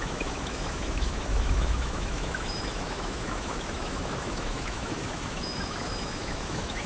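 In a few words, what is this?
rain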